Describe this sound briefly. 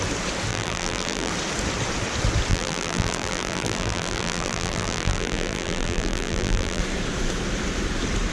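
Steady rush of a small mountain stream tumbling down a rocky cascade.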